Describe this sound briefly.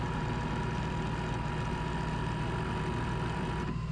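ARB CKMAT12 twin 12-volt air compressor running against an open air line, with a coarse rattle that sounds like a marble mixer while it draws high current, a sign of its failing pump.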